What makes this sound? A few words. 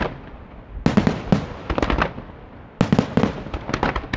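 fireworks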